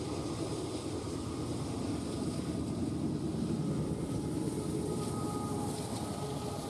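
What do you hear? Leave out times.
CSX freight train led by GE AC44CW diesel-electric locomotives passing close under power, a loud, steady diesel rumble.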